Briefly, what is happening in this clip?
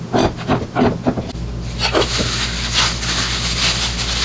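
Plastic-gloved hands mixing and kneading mashed potato in a ceramic bowl.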